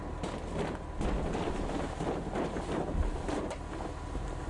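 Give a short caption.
Snowstorm wind rumbling and buffeting against the fabric cover of a hoop-barn shelter in uneven gusts, over a steady low rumble of wind.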